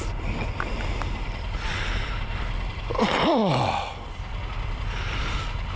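Steady low rumble of a motorcycle underway with wind noise. About three seconds in, a short vocal sound that falls quickly in pitch, like a sigh or groan.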